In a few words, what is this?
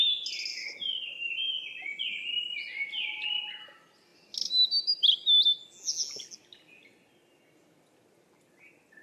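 bird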